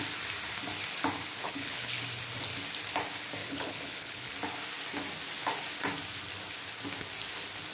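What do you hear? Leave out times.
Ground red chilli and gongura chutney paste frying in hot oil, sizzling steadily, with a spoon scraping and clicking against the pan as the paste is stirred.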